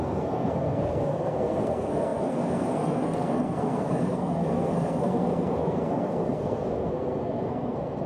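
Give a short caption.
Railway passenger carriage running along the track, heard from inside: a steady rumble of wheels on rails with scattered clicks.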